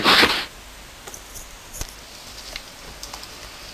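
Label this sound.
computer keyboard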